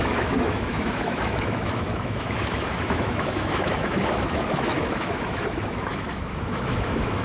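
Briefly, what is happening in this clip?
Sea water washing steadily against shoreline rocks.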